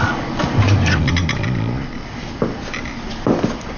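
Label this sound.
whisper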